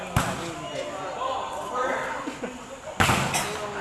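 A volleyball being struck by hand twice, two sharp slaps about three seconds apart, with players' voices calling around the court.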